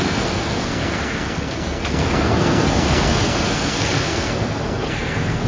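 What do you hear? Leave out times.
Sea waves breaking and washing over shoreline rocks, with wind buffeting the microphone.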